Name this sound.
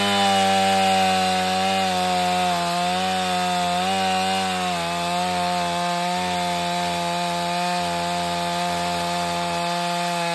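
chainsaw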